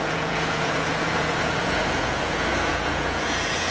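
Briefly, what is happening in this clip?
Steady mechanical rumble of steam locomotive 5700 being hauled slowly along the track.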